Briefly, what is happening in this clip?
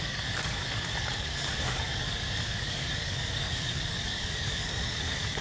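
Steady high insect drone from the surrounding trees.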